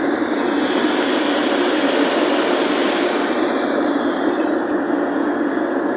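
Steady rush of tyre and wind noise from a car cruising at highway speed, heard from inside the cabin.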